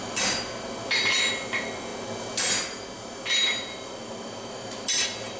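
Hand hammer striking a steel bar on an anvil during forging: about eight separate blows at an uneven pace, each with a short bright metallic ring.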